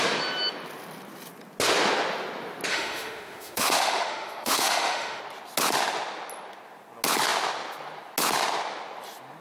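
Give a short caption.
Handgun shots fired in a steady string at steel plate targets.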